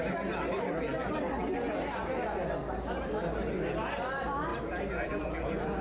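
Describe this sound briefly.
Crowd chatter: many people talking at once, the voices overlapping and indistinct.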